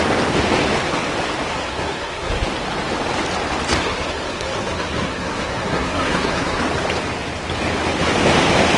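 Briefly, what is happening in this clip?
Sea waves surging and breaking over low rocks.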